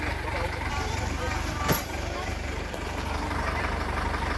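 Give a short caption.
Mahindra 475 DI tractor's four-cylinder diesel engine idling steadily.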